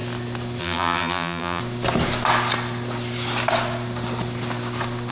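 Photos and papers being flipped and handled in a cardboard box during a search, giving a few sharp taps and rustles, the loudest about two seconds in, over a steady low hum.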